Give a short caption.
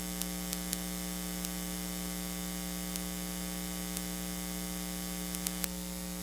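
Steady electrical hum with a constant hiss underneath, unchanging throughout, on a blank stretch of recording with no programme sound.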